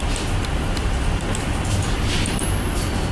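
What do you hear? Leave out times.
Irregular sharp clicks of a computer mouse, its buttons and scroll wheel worked while zooming around a 3D model, over a steady low hum.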